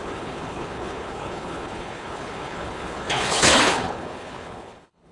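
Steady outdoor background hiss. A louder rush of noise swells about three seconds in and fades away, and the sound drops out briefly near the end.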